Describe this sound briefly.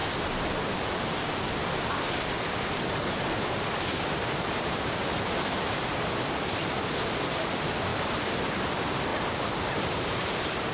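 Flooded river rushing out through a breach in a beach's sand berm into the sea, a loud, steady rush of churning water and breaking standing waves.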